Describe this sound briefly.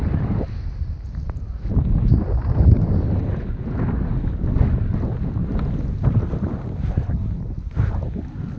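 Wind buffeting a camera's microphone as a skier glides down through deep fresh powder, with the skis swishing through the snow.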